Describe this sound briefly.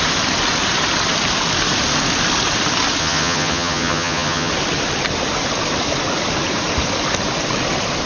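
Small forest stream rushing and splashing over boulders in short cascades, a steady loud rush of water.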